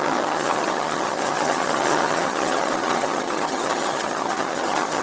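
Heavy rain hitting the roof and windshield of a truck during a severe thunderstorm, heard from inside the cab as a steady rushing noise.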